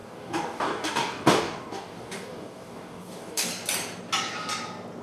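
A series of about eight sharp, irregular knocks and clanks, the loudest about one and a half seconds in, one followed by a brief metallic ring, over a steady low background.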